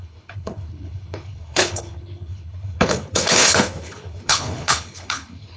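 Electric rim door lock and steel door handle clicking and clattering as the small door is unlatched and worked. A loud metallic clack rings briefly about one and a half seconds in, a longer metal rattle follows about a second later, and a few sharper knocks come near the end.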